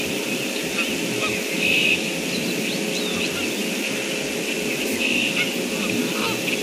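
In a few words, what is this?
birds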